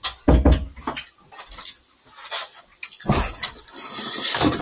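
A room door being shut with a heavy thud about half a second in. Then knocks and rustling near the end as someone sits back down in a desk chair.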